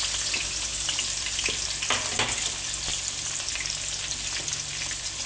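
Sliced onion sizzling in hot mustard oil in a pan, a steady crackling hiss with many small pops, just after the onion goes into the oil. Two louder clicks come a little after two seconds in.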